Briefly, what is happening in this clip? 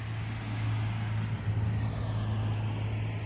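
A motor vehicle passing.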